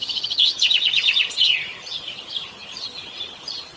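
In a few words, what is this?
songbird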